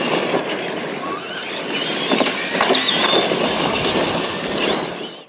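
Radio-controlled electric monster trucks racing on dirt: high motor and gear whine over tyre and track noise, with a few sharp knocks about two to three seconds in. The sound fades out near the end.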